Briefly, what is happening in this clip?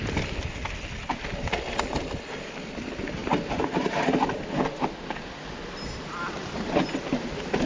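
Mountain bike tyres rolling over leaf litter, dirt and roots on a narrow forest trail, the bike rattling, with scattered sharp knocks as it rides over the roots.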